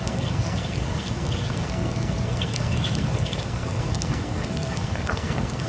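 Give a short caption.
Muscovy ducklings peeping in many short, high chirps over the steady splash and trickle of water running from a garden hose into a puddle.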